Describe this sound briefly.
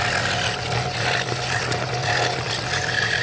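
Scroll saw running steadily while its fine blade cuts thin wood: a motor hum under a buzzing, hissing cut. The sound stops abruptly a few times and starts again.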